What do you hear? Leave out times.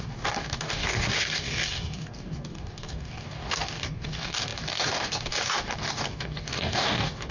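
Foil trading-card pack wrappers crinkling and tearing as packs are ripped open, with the cards inside handled and stacked, in a steady run of short crackling bursts.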